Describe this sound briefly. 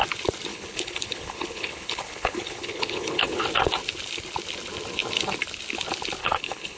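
Underwater sound of a coral reef picked up by a waterproof camera.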